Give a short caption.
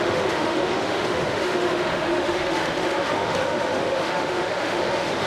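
NASCAR stock cars' V8 engines running as cars pass along the front straight.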